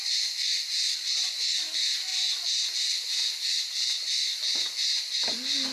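Cicadas buzzing in a loud chorus that swells and fades about three times a second.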